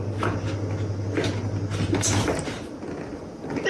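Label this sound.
cat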